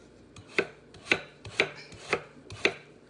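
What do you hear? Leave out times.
Kitchen knife chopping russet potatoes on a wooden cutting board.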